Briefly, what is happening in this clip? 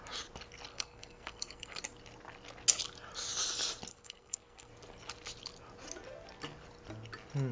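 Close-miked eating sounds: red-sauced udon noodles slurped into the mouth and chewed.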